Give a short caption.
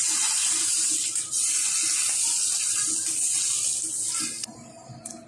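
Hot oil sizzling loudly as it is poured from a saucepan onto steamed fish topped with ginger and spring onion.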